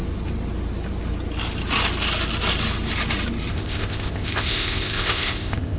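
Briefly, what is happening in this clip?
Paper food wrapper being crumpled and crinkled in a hand.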